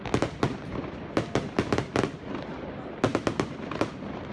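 Aerial fireworks bursting: sharp bangs in quick clusters of several at a time, three clusters in all, with one more single bang near the end.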